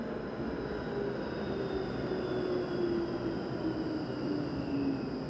Soundscapes > Urban
voice 3 17-11-2025 tram
Tram, TramInTampere